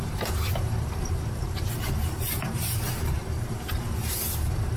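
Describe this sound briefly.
Photo prints being handled and swapped by hand.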